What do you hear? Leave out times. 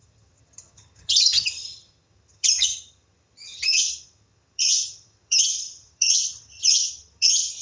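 Lovebird singing.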